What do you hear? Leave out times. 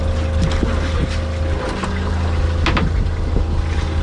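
Small boat's engine idling in a steady low drone, with wind buffeting the microphone and a few light knocks.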